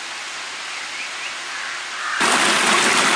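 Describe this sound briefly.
Birds chattering in quick runs of short, high chirping notes over a steady hiss.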